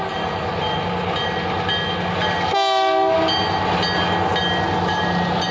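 Indiana Harbor Belt switcher locomotive's multi-chime horn sounding and cutting off just after the start, then one short blast about two and a half seconds in, with the diesel engine running and wheels clicking over the rail joints as it passes pulling tank cars.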